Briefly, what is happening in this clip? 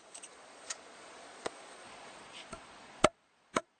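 Axe chopping into a log.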